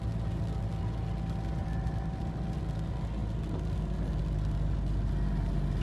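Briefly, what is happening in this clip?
Car driving along a wet road, heard from inside the cabin: a steady low engine and tyre rumble.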